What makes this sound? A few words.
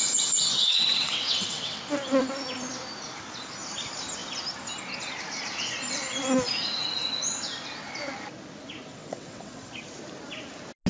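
mortar and pestle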